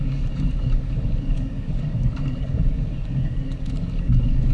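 Wind buffeting the microphone in a low, uneven rumble, with water lapping and sloshing against a small boat's hull.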